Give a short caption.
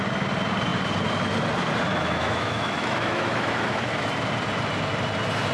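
Scania truck's diesel engine idling steadily.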